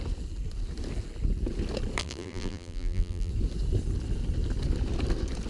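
Wind buffeting a camera microphone over the rumble of a mountain bike's tyres on a rough dirt trail. A few sharp clicks come about two seconds in.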